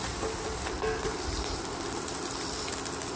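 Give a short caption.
Browned chorizo and ground beef sizzling and crackling in a hot cast-iron skillet while paper towels are pressed into the grease with a spatula, with a few light taps and scrapes.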